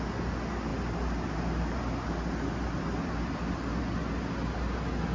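Steady low mechanical hum under an even rushing noise, unchanging throughout.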